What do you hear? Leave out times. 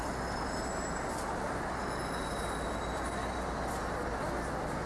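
Steady, loud city street din: traffic noise with a deep low hum underneath, unchanging throughout.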